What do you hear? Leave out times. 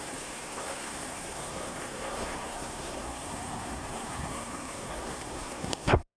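Shallow river running over rocks: a steady rush of flowing water.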